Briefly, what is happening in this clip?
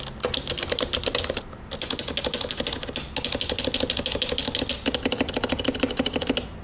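Continuous fast typing on an HHKB Professional Classic with stock, unsilenced 45 g Topre switches: a quick stream of keystrokes with a rattly, loud keycap sound.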